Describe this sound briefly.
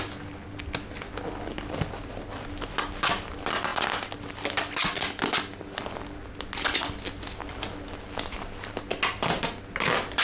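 Duct tape being ripped off the roll and wrapped round coat cuffs over rubber gloves, in short rasping rips with crinkling and rustling, in two clusters.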